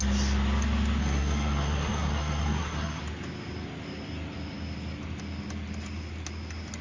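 A motor vehicle engine running steadily nearby, its low hum fading away about two and a half seconds in. Faint clicks of small metal parts being handled follow.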